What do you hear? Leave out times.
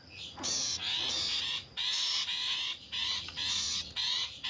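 Long-tailed shrike (pentet) calls from a bird-trapping lure recording: harsh, rapid runs of short chattering notes, with some warbled notes mixed in.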